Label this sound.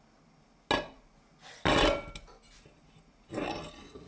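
kitchen utensils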